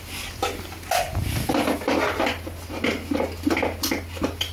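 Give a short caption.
Scattered light plastic clicks and knocks as the dust bin of a Roidmi Eve Plus robot vacuum is handled and pressed back into its slot on the robot.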